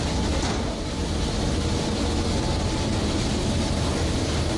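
Steady drone of fish-processing line machinery and conveyors, with a faint hum and one short clatter about half a second in.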